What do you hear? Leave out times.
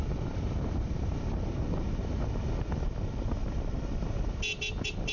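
Wind buffeting the microphone over road and engine noise during a motorcycle ride.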